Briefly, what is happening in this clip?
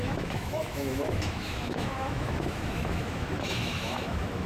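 Outdoor street ambience: wind rumbling on the microphone, with scattered footstep-like clicks and indistinct voices in the background.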